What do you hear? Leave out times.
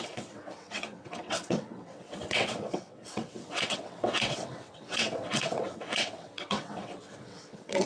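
Kitchen knife slicing through a peeled potato onto a plastic cutting board.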